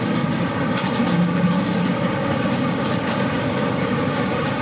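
Heavy machinery running with a steady, even drone that holds the same level throughout.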